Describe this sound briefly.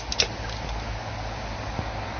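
Ratcheting crimping pliers clicking in a few short runs as a connector is crimped onto a wire, over a steady low hum.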